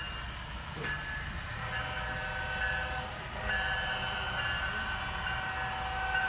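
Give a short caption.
HO scale model diesel locomotives' sound decoders blowing the horn several times.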